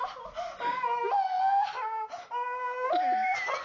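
A child screaming in a high, shrill voice: a string of drawn-out cries one after another, stopping abruptly near the end.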